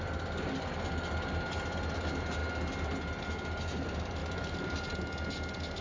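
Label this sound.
diesel locomotive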